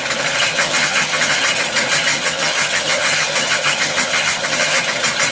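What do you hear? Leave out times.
Film projector running steadily, its claw mechanism giving a fast, even mechanical clatter.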